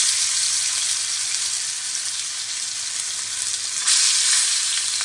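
Spice-marinated surmai (kingfish) slices sizzling in shallow hot oil on an iron tawa as they are laid in one by one. The sizzle is a steady hiss that swells louder at the start and again about four seconds in, as another slice goes into the oil.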